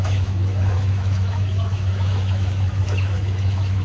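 Shallow seawater lapping and trickling against a rock shoreline, over a steady low hum.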